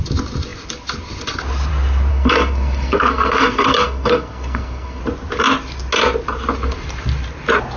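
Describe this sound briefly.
Scattered light clicks, taps and rubbing of metal and wood as a metal cabinet knob and its screw are handled and a mirror and wooden blocks are set into a wooden cabinet door.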